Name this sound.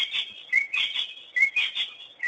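birds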